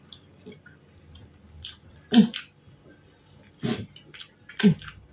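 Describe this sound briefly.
Mouth sounds of a person eating: quiet chewing broken by a few short, sharp lip smacks.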